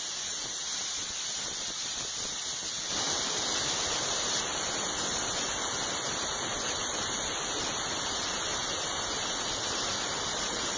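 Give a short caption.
Plastic media blasting nozzle spraying plastic grit with compressed air against the 1954 Corvette's fibreglass body.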